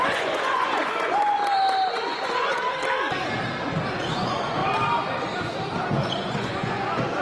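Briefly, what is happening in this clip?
Live gym sound of a basketball game: a ball bouncing on a hardwood court amid players' and spectators' voices, echoing in a large hall.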